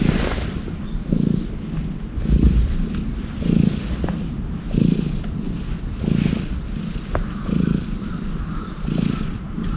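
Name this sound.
cat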